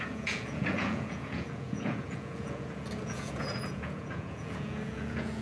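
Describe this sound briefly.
SANY hydraulic crawler excavator running at work, its diesel engine holding a steady note.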